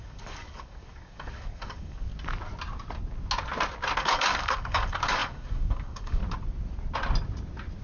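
An aluminium stepladder clattering as it is shifted and climbed, with scattered knocks from feet on the rungs and a dense rattle of metal knocks about three and a half to five and a half seconds in. A low wind rumble on the microphone runs underneath.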